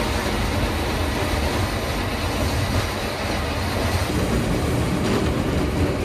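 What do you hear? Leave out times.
Botchan Ressha, a diesel-powered replica of a steam locomotive, running along its tracks: a steady rumble of engine and wheels.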